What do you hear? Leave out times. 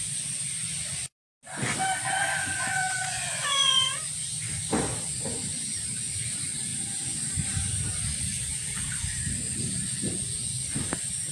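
A domestic cat meowing, stuck up on a roof beam and unable to get down.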